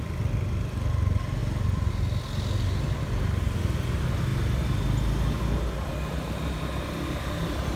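Steady low road rumble of riding along a city street: a vehicle's engine and travel noise with a haze of wind and passing traffic.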